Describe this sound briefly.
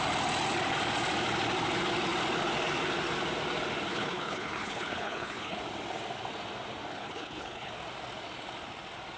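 Class 37 diesel locomotive 37716 pulling away under power.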